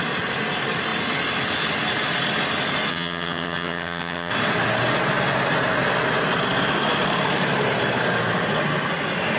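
A vehicle engine running, growing louder about halfway through and dropping off sharply near the end.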